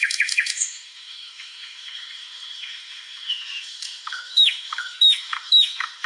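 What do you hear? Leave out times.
Thrush nightingale singing.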